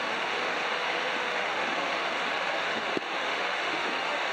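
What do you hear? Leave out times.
Piper PA-12 Super Cruiser's engine and propeller at takeoff power through the takeoff roll and lift-off, under heavy wind rush on a microphone mounted outside on the wing. The sound is steady.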